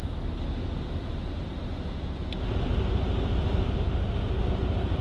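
Toyota Tacoma pickup driving, heard from inside the cab: a steady low rumble of road and engine noise that grows louder about two and a half seconds in.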